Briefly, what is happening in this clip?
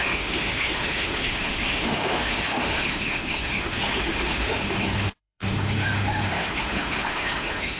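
Water pouring steadily from a PVC pipe into a plastic catfish-rearing drum.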